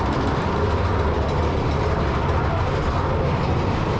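Big Thunder Mountain Railroad mine-train roller coaster climbing a chain lift in a tunnel: a steady, loud rumble of the train with a fast, continuous rattle of chain and wheels on the track.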